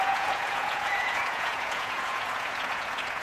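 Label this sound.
applause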